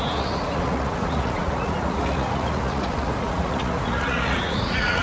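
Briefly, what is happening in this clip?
Outdoor ambience.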